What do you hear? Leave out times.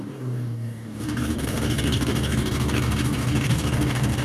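Nitrous-equipped C5 Corvette V8 engine idling steadily.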